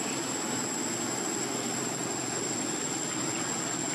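Steady high-pitched insect trill over an even background hiss, with no change in level.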